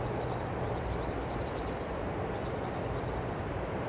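Steady rumble of a long freight train rolling slowly away over the rails, with a low hum beneath it. Faint high chirps come and go over it.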